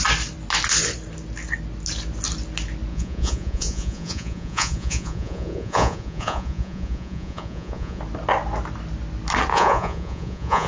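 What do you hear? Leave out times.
Sticky slime being kneaded, squeezed and stretched by hand, giving irregular wet clicks, pops and crackles, some in quick clusters, with quieter stretches between.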